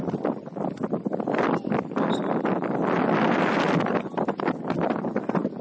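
Wind buffeting the microphone, building to its loudest about three and a half seconds in and then easing off.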